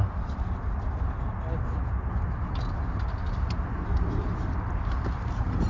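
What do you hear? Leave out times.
Golf cart riding along a paved cart path.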